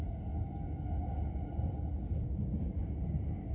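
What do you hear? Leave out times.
Tokaido Line commuter train running, heard from inside the carriage as a steady low rumble of wheels on the track.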